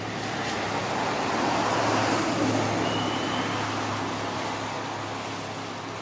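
A motor vehicle passing by: a steady low engine hum under road noise that swells to its loudest about one and a half to two and a half seconds in and then fades away.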